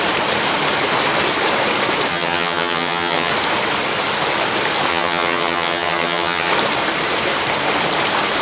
Leona Heights park creek, upstream ---- Oakland - Leona Heights park creek, upstream ---- Oakland
water roaring and rushing through a narrow canyon of Leona ... this is my favorite East Bay creek and hike alongside of it... It doesn't look like on a picture from above, but Leona canyon is actually very beautiful and it holds some of the last first grove redwoods in East Bay
Alameda County, California, United States of America, 7 March 2010, 03:10